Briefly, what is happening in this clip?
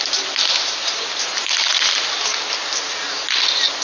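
Baseballs smacking into leather gloves as many pairs of pitchers play catch.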